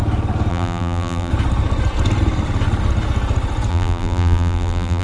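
Yamaha XTZ 125's single-cylinder four-stroke engine running steadily at low speed as the motorcycle rolls slowly across grass.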